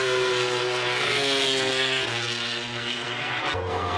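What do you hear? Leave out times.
MotoGP racing motorcycles at speed, their four-cylinder engines sweeping up and down in pitch as they pass and shift gears, over a steady low drone.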